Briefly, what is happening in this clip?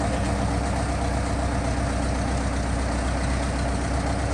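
Ruston diesel shunting locomotive's engine running steadily as the locomotive moves slowly forward.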